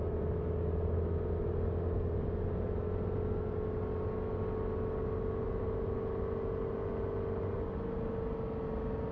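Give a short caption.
Jeep Renegade driving.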